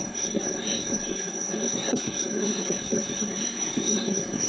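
Crickets chirping faintly: a high, steady trill with a pulsing chirp about twice a second. A single soft click about two seconds in.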